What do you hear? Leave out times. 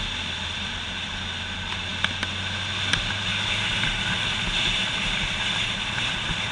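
Motorcycle running steadily at road speed, its engine note mixed with rushing air noise.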